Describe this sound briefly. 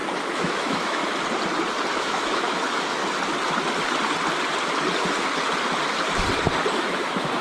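Water of a shallow mountain stream rushing and gurgling over rocks: a steady noise that steps louder or softer a few times.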